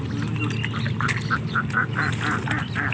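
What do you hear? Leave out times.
Animal calls.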